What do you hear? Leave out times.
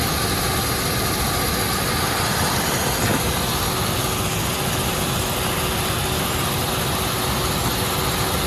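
Ford police SUV idling steadily at close range, a constant low engine hum with a faint steady whine over it.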